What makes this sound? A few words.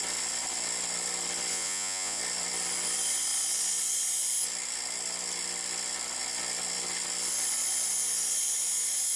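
bench grinder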